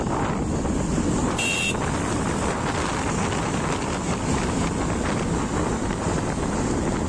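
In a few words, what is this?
wind noise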